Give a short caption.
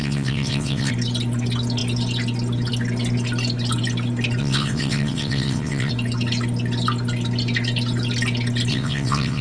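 Aquarium equipment running: a steady low pump hum under continuous fine trickling and crackling of circulating water and bubbles.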